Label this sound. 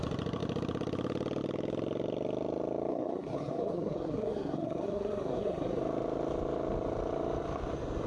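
motorcycle engine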